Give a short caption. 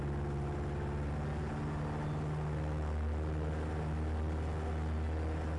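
CubCrafters Carbon Cub's piston engine and propeller running at takeoff power during the takeoff roll and climb-out, a steady even drone heard inside the cockpit.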